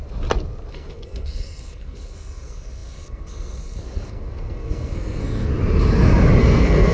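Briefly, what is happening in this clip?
Aerosol spray paint cans spraying onto a train car's metal side in short hisses.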